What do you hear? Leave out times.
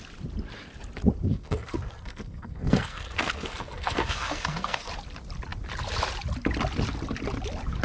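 Hooked redfish thrashing and splashing at the surface beside a fishing kayak.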